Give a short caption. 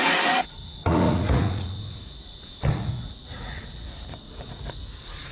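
Thickness planer running through a board: a loud whine over a rushing hiss.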